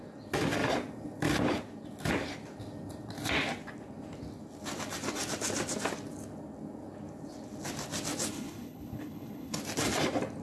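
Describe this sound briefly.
Serrated kitchen knife chopping an onion on a wooden cutting board.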